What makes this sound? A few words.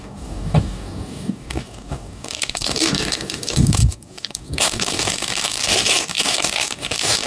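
foil wrapper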